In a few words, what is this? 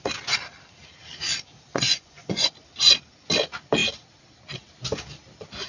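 knife scraping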